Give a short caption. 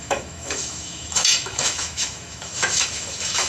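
A few light clicks and knocks.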